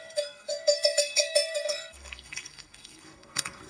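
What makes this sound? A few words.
cowbell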